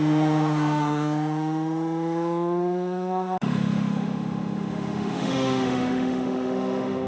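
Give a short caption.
Motorcycle engines heard as riders take a tight hairpin bend, several passes joined by abrupt cuts. Each engine rises in pitch as the rider accelerates out of the curve.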